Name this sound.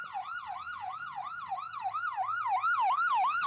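siren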